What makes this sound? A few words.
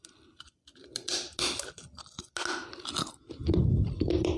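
clay chewing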